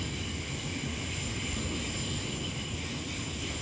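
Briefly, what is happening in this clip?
Electric multiple-unit trains moving through the station.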